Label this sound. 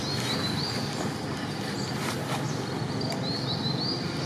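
ambience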